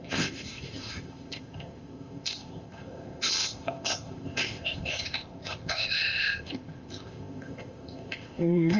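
Close-up eating sounds of nachos: crisp bites into tortilla chips and chewing, with a metal fork clicking and clinking against the plate. A short hummed "mm-hmm" near the end.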